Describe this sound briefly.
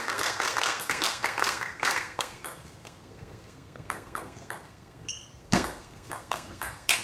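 Table tennis ball clicking off bats and the table in a rally, in a stretch of sparse separate clicks with one heavier knock, set between two loud stretches of dense hall noise that PANN hears as voices.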